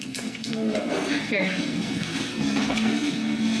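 Over-ear headphones being handled and fitted over a head: a few light clicks and knocks of the plastic headband and ear cups.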